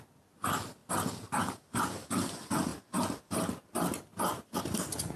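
Fabric shears cutting through cloth on a cutting table: a steady run of about eleven crunching snips, roughly two and a half a second, following the seam-allowance line.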